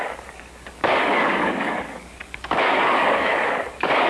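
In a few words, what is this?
sound effect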